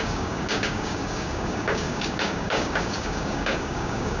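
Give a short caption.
Chalk writing on a blackboard: an irregular run of short, sharp taps as the letters are struck out.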